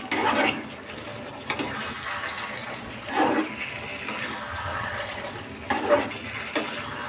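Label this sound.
spatula stirring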